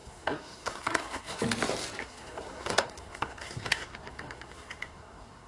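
A metal teaspoon scraping and clicking as dry spice rub is spooned onto raw chicken thighs: scattered light scrapes and clicks, then a quick run of small ticks lasting about a second.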